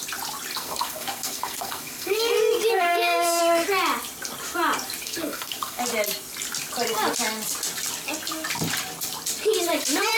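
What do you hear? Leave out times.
Hand-held shower spray running over a Moluccan cockatoo in a bathtub, with the cockatoo's high, chattering voice coming in several bouts over the water.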